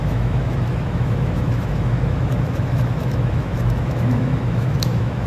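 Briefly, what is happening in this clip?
Felting needle stabbing repeatedly into wool on a felting pad.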